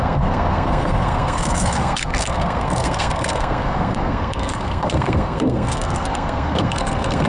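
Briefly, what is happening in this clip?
A bunch of keys jingling in hand, in scattered clinks over a steady outdoor background hiss.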